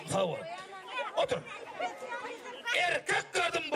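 People talking over one another in lively chatter; speech only.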